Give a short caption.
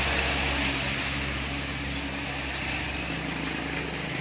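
Heavy diesel trucks labouring past at low speed on a steep climb.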